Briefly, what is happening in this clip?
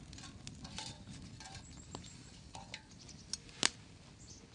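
A campfire being tended: scattered light clinks and knocks of a metal tool against cast-iron cookware and firewood.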